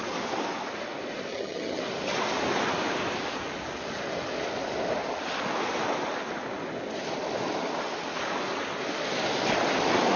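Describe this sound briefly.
Small waves breaking one after another on a shingle beach.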